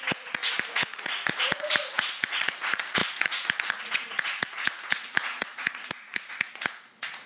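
A small audience applauding, joined by the singer clapping into the microphone. Loud, sharp claps come about five a second and stop about seven seconds in.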